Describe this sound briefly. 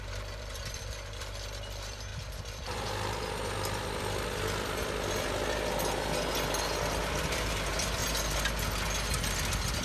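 John Deere 6330 tractor engine running steadily under load as it pulls an Akpil field cultivator through cloddy soil, with the cultivator's tines and frame rattling and knocking over the clods.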